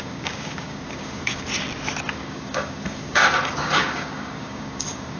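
A sharp click, a few light ticks, and a short mechanical buzz in the middle: an SG90 micro servo pushing a camcorder's zoom rocker when its control button is pressed.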